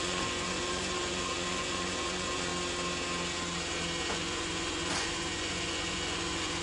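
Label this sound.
car engine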